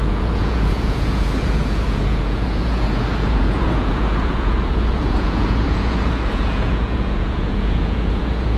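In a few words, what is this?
traffic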